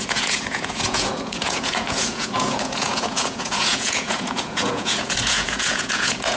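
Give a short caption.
Crinkling and rustling of a clear plastic cash envelope and folded paper banknotes being handled.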